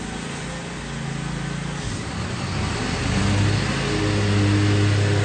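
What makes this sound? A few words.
engine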